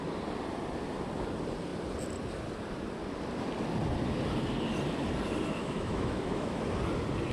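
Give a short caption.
Steady wind buffeting the microphone over churning water from a moving boat's wake.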